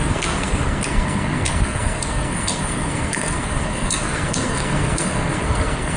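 A person chewing crisp raw green mango, a string of sharp, irregular crunches about one or two a second.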